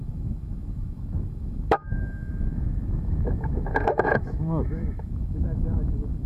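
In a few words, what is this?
air rifle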